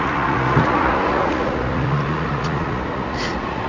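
BMW M3 engine running steadily under way, heard from inside the cabin along with road and tyre noise. Its note swells slightly about two seconds in, then eases back.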